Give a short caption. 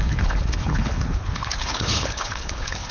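Wind buffeting the microphone with a steady low rumble, overlaid by scattered light clicks and ticks.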